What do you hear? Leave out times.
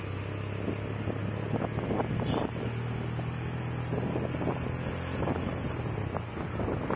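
Small motor scooter engine running at a steady cruise, with wind buffeting the microphone.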